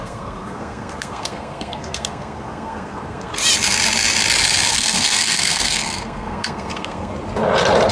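A few small plastic clicks, then a battery-powered toy train's motor and gears whirring steadily for about two and a half seconds before stopping. A shorter burst of mechanical noise follows near the end.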